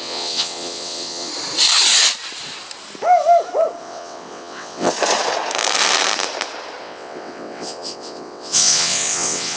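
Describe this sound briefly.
Backyard consumer fireworks.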